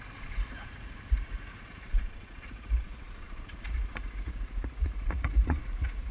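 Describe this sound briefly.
Creek water sloshing and splashing around someone moving through a shallow blackwater creek, with low rumble and scattered knocks.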